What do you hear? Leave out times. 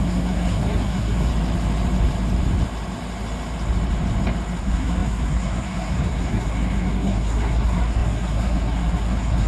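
2018 John Deere 410L backhoe loader's four-cylinder diesel engine running steadily while the backhoe boom and bucket are worked through their range on the hydraulics.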